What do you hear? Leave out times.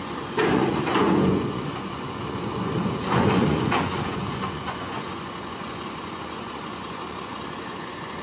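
1999 Crane Carrier garbage truck's diesel engine running steadily as the truck creeps forward. About five short, louder surges are heard, some with a sharp air hiss of the air brakes.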